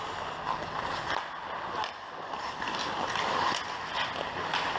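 Ice hockey skates scraping and carving across the ice, with sharp clacks of sticks and puck at irregular intervals.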